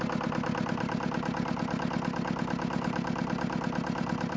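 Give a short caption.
Valpadana Alpine compact tractor's engine idling steadily with a fast, even chugging.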